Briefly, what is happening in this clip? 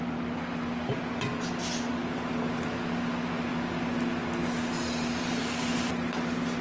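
Fat sizzling in a cast-iron skillet as an egg fries, over a steady low hum.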